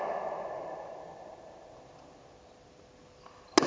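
Voices fade in the first second over the hum of a quiet sports hall. Near the end, a single sharp crack of a slowpitch softball bat hitting a pitched ball.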